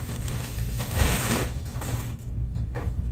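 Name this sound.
wrapping paper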